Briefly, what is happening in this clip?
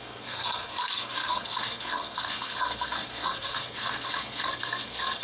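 A small hand file scraping in rapid back-and-forth strokes across the steel cheek of a Wetterlings axe head, taking metal off to flatten the cheek; each stroke rasps with a high ringing tone.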